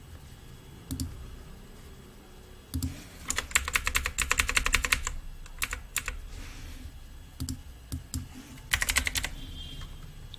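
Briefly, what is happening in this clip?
Computer keyboard typing in a few short bursts, with single clicks scattered between them.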